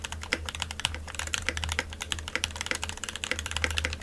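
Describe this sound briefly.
Fast, continuous typing on a mechanical keyboard: an aluminium-cased Monstargear X0 K80 with lightly lubed Durock POM switches, sandwich mounted with no sound dampening, giving a clacky sound.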